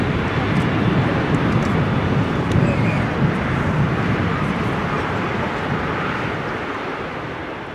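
Turbofan engines of a twin-engine widebody jet airliner climbing out after takeoff, a steady rumble that fades out near the end.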